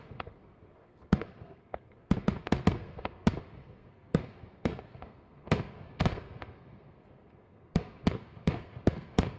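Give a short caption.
Aerial firework shells bursting, each a sharp bang with a fading tail.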